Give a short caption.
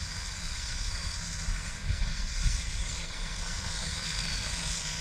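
Distant narrow-gauge steam locomotive approaching, heard faintly under a steady hiss and low rumble of wind on the microphone.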